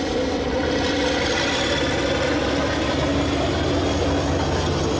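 1968 Mitsubishi-built DJ-class diesel-electric locomotive's engine running steadily as it passes close by hauling carriages, getting a little louder about a second in.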